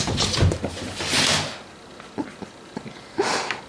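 A cat scuffling and scrambling on a wooden floor close by, a burst of rustling and scraping for the first second and a half, then a few faint taps and a short scuff about three and a half seconds in.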